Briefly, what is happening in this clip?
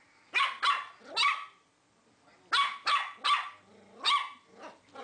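Rat terrier puppy barking in quick bursts of three or four sharp, high barks, with short pauses between bursts.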